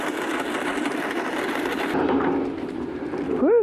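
Walk-behind drop spreader rattling steadily as it is pushed across the lawn, its wheels and agitator turning while it drops milky spore granules. It is cut off by a short pitched call near the end.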